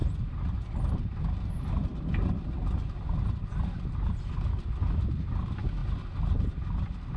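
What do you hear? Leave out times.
A fishing boat's engine running steadily, with irregular clatter from the net hauler and the gillnet as it is pulled aboard.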